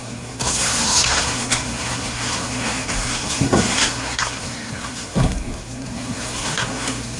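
A spoon stirring a thick, sticky mix of oats and cooked chocolate syrup in a metal pot: wet scraping in uneven surges, with a few sharper knocks of the spoon against the pot.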